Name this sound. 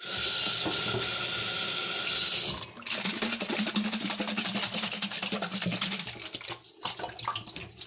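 water tap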